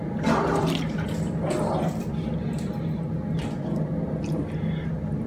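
Water splashing and dripping in a few separate short splashes as a doll's hair is worked in hand-hot soapy water, over a steady low hum.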